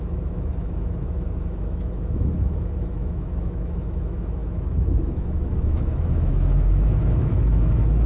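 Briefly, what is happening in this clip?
Cabin sound of a Scania K280UB city bus: its rear-mounted Scania DC9 five-cylinder diesel running with a steady low rumble.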